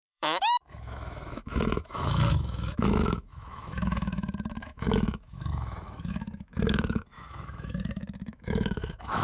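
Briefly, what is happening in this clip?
Large animal vocalizing.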